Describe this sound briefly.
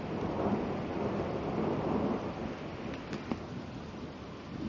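Thunder rumbling through steady rain.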